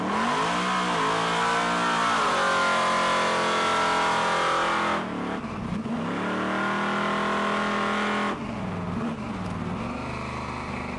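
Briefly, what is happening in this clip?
Car doing a burnout, heard from inside the cabin: the engine revs hard with its pitch climbing, over a loud hiss of spinning tyres, in two long pulls with a brief dip between.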